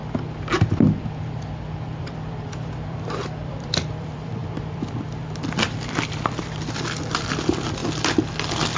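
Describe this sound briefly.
Crinkling and tearing of a trading card pack wrapper being opened by hand, with scattered light clicks of cards handled.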